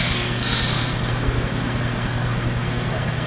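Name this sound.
breathing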